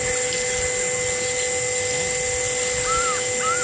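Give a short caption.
Outdoor forest ambience: scattered short bird chirps and calls.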